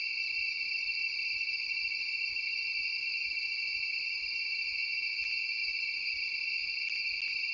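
Steady chorus of insects trilling at two high pitches, with a few faint ticks near the end.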